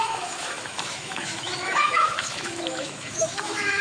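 Dogs eating cooked rice from a metal tray, with chewing, licking and small clicks. Short high-pitched calls sound on and off over it, the loudest about two seconds in and another near the end.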